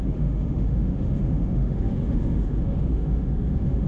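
Airbus A320 on its takeoff roll, heard from inside the cabin: a steady, loud jet-engine noise over a deep rumble from the runway.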